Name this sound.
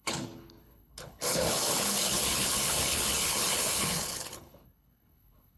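power driver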